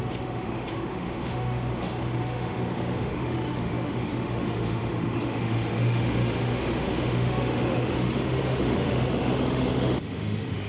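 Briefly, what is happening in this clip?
Road traffic: vehicle engines running with a steady low hum over tyre and road noise.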